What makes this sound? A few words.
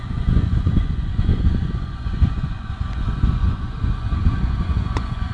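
steam locomotive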